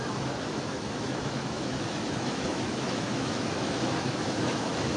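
Fast-flowing floodwater rushing down a street, a steady, unbroken rushing noise.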